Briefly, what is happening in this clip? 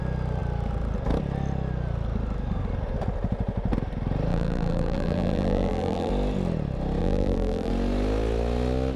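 Honda CRF300L's single-cylinder four-stroke engine under way, pulling up through the gears: the engine note rises in pitch and drops sharply at each of about five upshifts.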